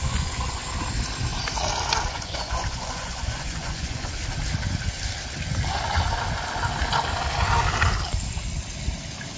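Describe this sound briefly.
Toy RC jet ski with two small electric motors running on the water.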